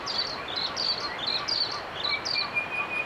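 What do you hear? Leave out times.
Water jet from a fountain's spout splashing steadily into a stone basin.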